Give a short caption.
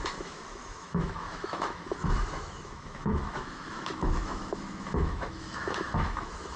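Footsteps going down an old staircase and onto a debris-strewn floor.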